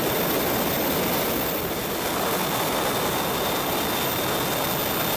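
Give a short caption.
CH-149 Cormorant rescue helicopter's engines and rotor running steadily in a hover, heard from inside the cabin at the open door.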